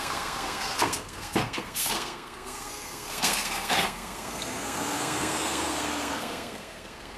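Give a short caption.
Brand-new natural-gas Peterbilt 320 automated side-loader garbage truck collecting curbside carts. The engine runs under repeated clanks and bangs as the hydraulic arm grabs, dumps and sets down the carts, with several bursts of air hiss.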